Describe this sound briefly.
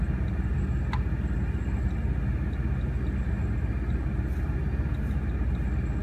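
Deep, steady diesel rumble of a Long Island Rail Road train, a DE30AC diesel-electric locomotive with C-3 bilevel coaches, heard muffled from inside a car.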